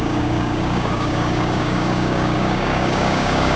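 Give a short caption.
Three-wheeler ATV's small engine running while being ridden, its pitch rising and falling with the throttle.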